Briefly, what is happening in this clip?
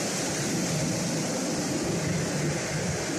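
Flour mill machinery driven by electric motors, running with a steady, loud mechanical din.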